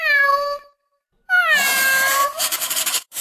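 A cat meowing twice, each call sliding down in pitch, the second one longer. The calls are followed by a harsh, raspy noise in two short bursts.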